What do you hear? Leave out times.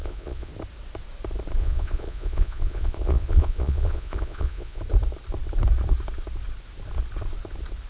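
Mountain bike descending a rough dirt singletrack, heard as a muffled, low rumble of tyres and frame over the ground with frequent irregular jolts from bumps and rocks. It is recorded through a defective GoPro whose audio is muffled.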